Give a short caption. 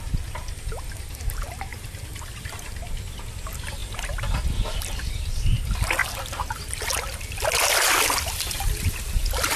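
Shallow pond water sloshing and splashing as a person wades through it pushing a large aluminium basin, with a handful of louder splashes scattered through.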